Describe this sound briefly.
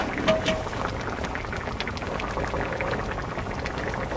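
Steady bubbling of liquid at a boil.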